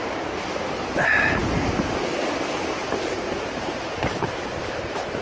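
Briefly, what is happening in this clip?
Steady wash of sea surf against the rocky shore mixed with wind, with a few light footsteps on rock and grass.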